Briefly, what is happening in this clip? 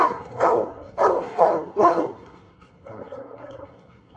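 Dogs barking in a shelter kennel, in runs of rapid, sharp barks that come again and again with short pauses between them.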